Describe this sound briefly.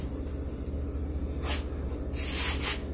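A nitrile-gloved hand smoothing wet white base paint over a stretched canvas: soft rubbing swishes, a few of them louder, over a steady low hum.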